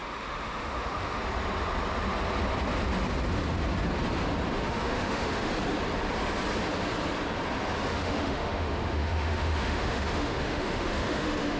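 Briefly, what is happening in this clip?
Intercity passenger train hauled by an EP08 electric locomotive running past.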